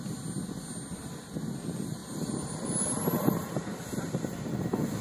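Small gas-turbine engine of a model jet running with a high-pitched whine that climbs steeply in pitch about two seconds in as the turbine spools up, over a rough low rumble that grows louder.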